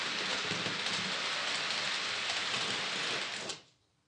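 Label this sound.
model train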